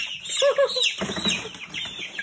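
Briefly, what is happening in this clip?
A brood of young Cornish cross broiler chicks peeping, many rapid overlapping peeps, each a quick falling note.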